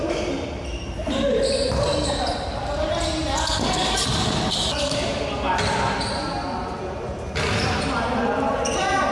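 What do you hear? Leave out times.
Basketball being dribbled and bouncing on a hard court in a pickup game, repeated sharp thuds, with players' voices calling out over it.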